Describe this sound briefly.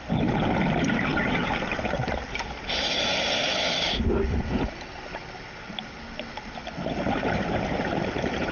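Scuba diver breathing through an open-circuit regulator underwater.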